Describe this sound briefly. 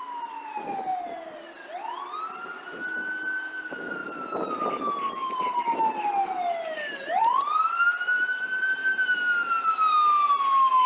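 Los Angeles Fire Department tractor-drawn ladder truck's siren sounding a slow wail.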